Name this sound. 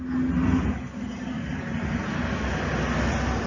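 vehicle engine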